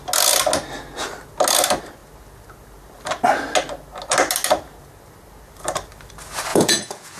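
Socket ratchet clicking in short runs as the front brake caliper bolts of a motorcycle are tightened, with a sharper single knock near the end.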